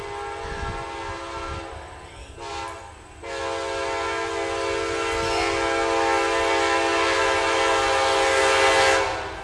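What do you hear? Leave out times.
Amtrak GE Genesis P42 diesel locomotive's air horn sounding several blasts.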